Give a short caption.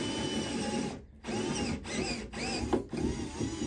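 Cordless drill driver turning a bolt on a steel spare wheel carrier.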